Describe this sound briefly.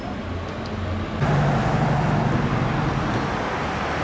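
Road traffic noise: a steady rumble of passing cars.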